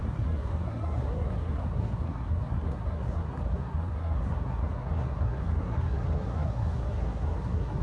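Volvo FH500's 13-litre straight-six diesel idling steadily, a low even rumble heard from inside the cab.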